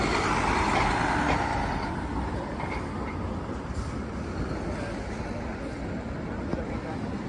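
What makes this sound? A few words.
car horn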